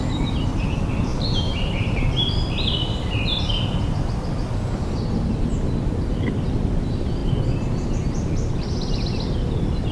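Songbirds singing faintly in woodland, a run of short chirped phrases and a trill, over a steady low rumble of background noise. A brief bump just at the start is the loudest moment.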